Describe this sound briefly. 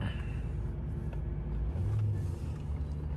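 Steady low rumble of a car idling in stopped traffic, heard from inside the cabin of a Mercedes-Benz S580.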